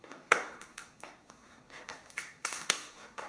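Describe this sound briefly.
King crab leg shell being cracked and snapped apart by hand.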